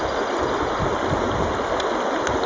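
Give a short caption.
Steady rush of flowing river water, with a couple of faint clicks.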